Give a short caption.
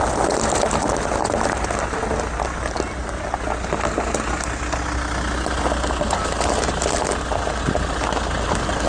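Cars moving slowly on gravel: a low steady engine hum with irregular gravel crunching throughout.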